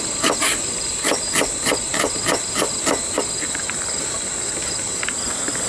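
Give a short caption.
Chef's knife chopping young ginger on a plastic cutting board.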